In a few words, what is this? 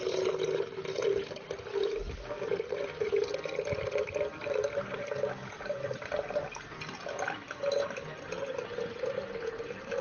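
pouring liquid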